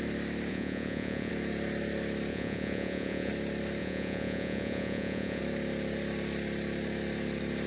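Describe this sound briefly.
Small gasoline engine of a mud pump running steadily, driving water down the pipe to jet the well borehole deeper.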